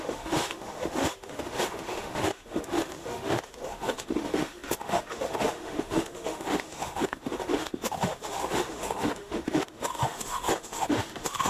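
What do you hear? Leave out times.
Close-miked crunching of soft shaved ice being bitten and chewed, with a metal spoon scooping into the ice: a dense, continuous run of crisp crackles.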